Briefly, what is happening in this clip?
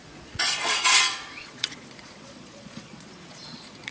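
Eggs being cracked and shelled over stainless steel bowls: sharp taps and clinks of shell on steel, and three short crackling rustles of shell breaking and coming away.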